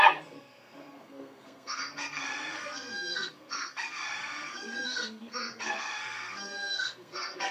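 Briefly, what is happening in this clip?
A looped phone alarm tone.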